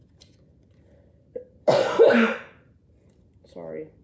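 A woman coughs once, a loud, short, harsh burst about two seconds in.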